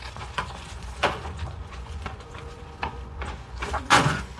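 Scattered knocks, clicks and clatter as a moped is taken hold of and moved, with one louder clunk about four seconds in.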